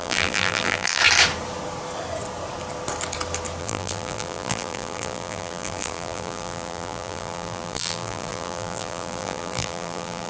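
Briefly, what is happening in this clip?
K'nex plastic rods and connectors being handled and snapped together: irregular sharp clicks and snaps in small clusters with pauses between.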